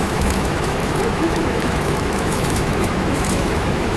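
Light rustling and crinkling of artificial flowers, leaves and paper shred being handled in an arrangement, over a steady background hiss.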